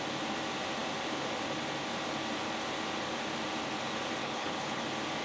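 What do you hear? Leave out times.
Steady rushing of the electric engine cooling fan running at full speed, with the 1.4-litre turbocharged four-cylinder idling beneath it. The fan is maxed out because the mass airflow sensor has been unplugged with the engine running, which sets codes in the engine computer.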